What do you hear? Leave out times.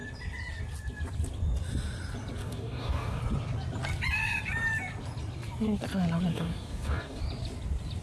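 Domestic chickens calling, with a rooster crowing, over low outdoor background noise.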